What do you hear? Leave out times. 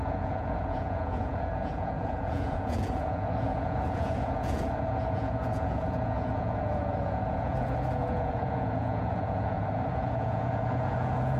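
Volvo B9TL double-decker bus's Volvo D9B 9.4-litre diesel running under way, its note stepping up and down in pitch a few times as it drives through the ZF Ecolife six-speed automatic.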